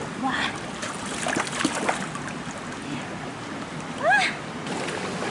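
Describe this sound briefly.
Shallow stream running over stones, with water splashing as someone wades and works with their hands in it. A few short rising calls sound over it.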